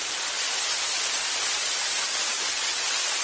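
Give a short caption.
Wind rushing over a camera microphone mounted outside on a light aircraft's engine cowling in flight: a loud, steady hiss, heaviest in the upper range, with no engine or propeller note standing out.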